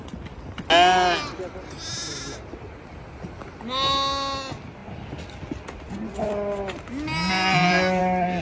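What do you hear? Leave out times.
A flock of sheep bleating.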